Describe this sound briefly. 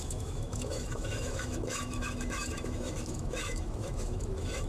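Steady low rumble of the stove's flame under a steel kadai of water and basmati rice coming back to the boil, with light bubbling.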